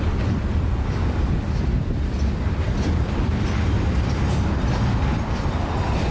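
CSX freight train rolling past, a steady low rumble from the cars with faint clicks from the wheels on the rails.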